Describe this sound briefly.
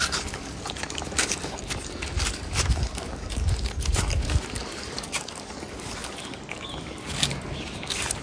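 Several cats and kittens eating wet food and dry kibble from plastic trays at close range: irregular wet chewing, smacking and crunching of kibble, heard as many small clicks and ticks, with a few soft low bumps.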